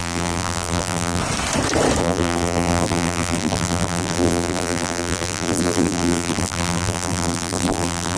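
Gusty storm wind buffeting the microphone, swelling and easing, with light rain: scattered sharp ticks of drops hitting.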